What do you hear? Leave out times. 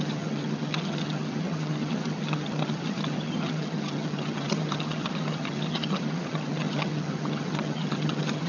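Tapioca flour shaken from its plastic bag into a plastic basin: soft patter and crinkling of the bag, with faint scattered ticks over a steady low background noise.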